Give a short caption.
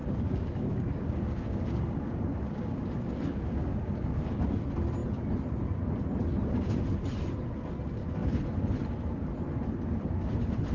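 Steady engine and road rumble of a Hino RK8 coach travelling at speed, heard from inside the cabin, with a faint steady whine above it.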